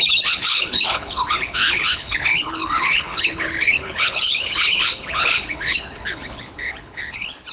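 A flock of parrots, sulphur-crested cockatoos and rainbow lorikeets, squawking and screeching in many short, harsh, overlapping calls, fading near the end.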